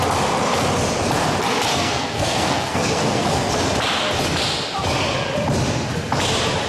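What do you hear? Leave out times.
Karate class training in a dojo hall: a steady run of thumps, thuds and taps from people moving and striking, with a voice now and then.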